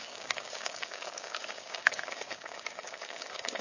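Thick tamarind curry (vatha kuzhambu) bubbling in a clay pot: a soft sizzle with many small pops scattered throughout.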